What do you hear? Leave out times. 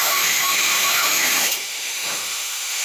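Angle grinder grinding against a steel bar grill frame.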